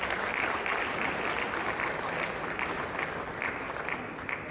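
Audience applauding, with a few louder single claps standing out; the applause fades away near the end.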